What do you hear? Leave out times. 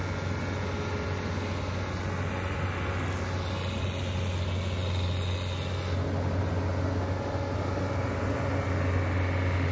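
CLAAS combine harvester running under load as it cuts and threshes oats: a loud, steady engine drone with the hum of the threshing machinery.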